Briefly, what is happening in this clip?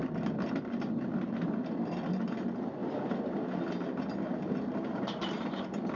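Ore cart's steel wheels rolling fast along mine rails: a steady rumble with frequent clicks and clatters from the track.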